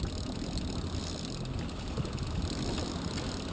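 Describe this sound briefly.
A boat engine running steadily at slow trolling speed, with water churning in the wake.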